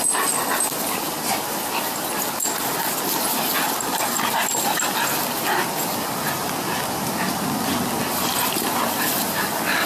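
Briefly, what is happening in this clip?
A German Shepherd and a small terrier playing rough together.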